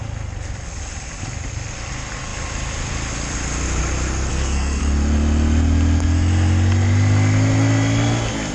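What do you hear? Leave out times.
Honda CRF150L's single-cylinder four-stroke engine pulling the bike along.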